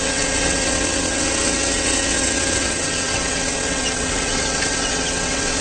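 Small electric motor on a toy tractor running steadily, spinning a plastic propeller at the front that blows dust off the ground: an even, unbroken motor whine.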